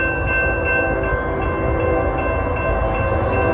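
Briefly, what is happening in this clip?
Wind gusting on the microphone.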